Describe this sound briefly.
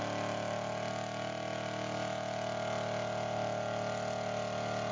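Mud-bog truck's engine, exhausting through twin upright stacks, held at steady high revs as the truck pushes through deep mud; the pitch stays nearly constant, shifting only slightly a couple of times.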